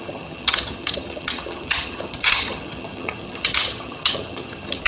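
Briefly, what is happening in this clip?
Kitchen scissors cutting through a boiled lobster tail's shell.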